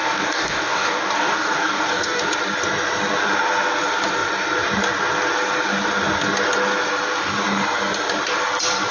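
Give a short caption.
Electric hand mixer with dough hooks running steadily as it kneads flour and a little water into dough in a stainless-steel bowl: a constant motor hum with occasional light clicks.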